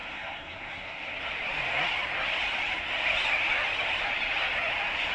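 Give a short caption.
Dense seabird colony.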